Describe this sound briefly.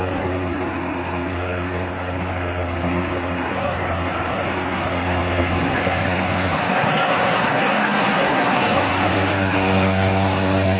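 Heavily loaded diesel trucks driving past on a gravel road: a steady low engine hum.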